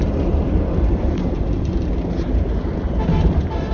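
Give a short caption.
Steady low road rumble of a moving vehicle heard from inside the cabin: engine and tyre noise while crossing a bridge.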